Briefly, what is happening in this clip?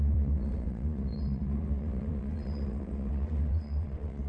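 Stagecoach Supertram tram running along its track, heard from inside the passenger saloon: a steady low rumble with a constant motor hum over it.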